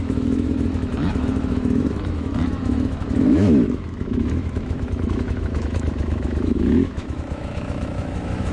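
Sherco SE300 two-stroke enduro bike engine running under throttle while ridden. It revs up and back down sharply about three and a half seconds in and again near the end, easing off briefly about seven seconds in.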